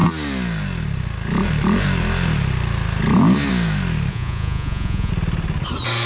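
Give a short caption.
KTM Duke 390's single-cylinder engine, fitted with a vented aftermarket airbox cover, idling with several quick throttle blips that rise and fall.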